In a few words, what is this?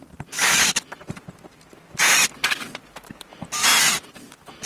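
drill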